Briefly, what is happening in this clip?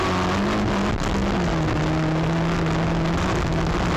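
Rallycross car engine heard from an onboard camera at race pace, loud throughout.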